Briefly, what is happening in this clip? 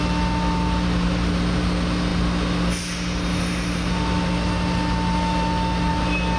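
Thermwood M-90 five-axis CNC router machining MDF: a loud, steady machine hum with a higher tone that comes and goes.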